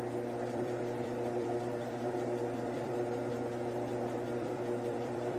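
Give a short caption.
Grizzly G9972Z metal lathe running.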